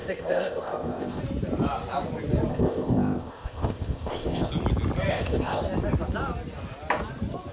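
Footsteps on a wooden boardwalk: repeated hollow knocks at a walking pace, with people talking in the background.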